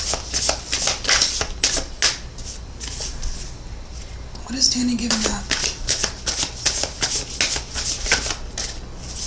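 A deck of tarot cards being shuffled by hand: quick runs of flicking card sounds in two spells, with a quieter pause in the middle.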